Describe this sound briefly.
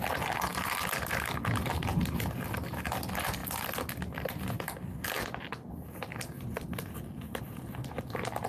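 Dog chewing and tugging at plastic-wrapped snack sticks in a torn packet.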